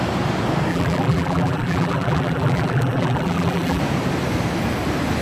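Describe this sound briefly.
Road traffic.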